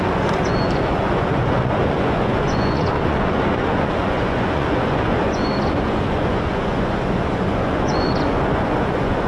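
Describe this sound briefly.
Steady roar of the Fissure 8 lava eruption.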